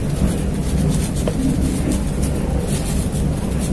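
Pen writing on paper, faint scratching strokes as words are written out.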